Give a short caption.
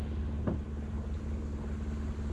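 A sailboat's auxiliary engine running steadily under way, a low, even hum.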